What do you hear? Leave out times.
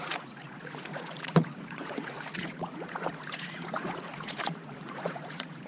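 Kayak paddle strokes through calm water: the blades dipping and pulling, with water splashing, trickling and dripping in many small ticks over the wash of the bow wave along the hull.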